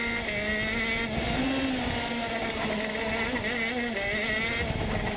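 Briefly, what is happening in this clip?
Two-stroke TM kart engine heard onboard at racing speed. Its pitch climbs steadily on the straights.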